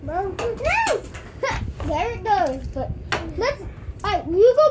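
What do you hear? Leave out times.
Children's voices, talking or vocalizing without clear words, with pitch sliding up and down, broken by a few sharp plastic clicks as small toy trucks and keys are handled.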